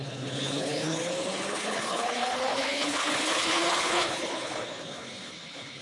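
Lamborghini Huracán's V10 engine making a dyno pull, revving up in one long climb in pitch for about four seconds. The pull then cuts off and the revs fall away.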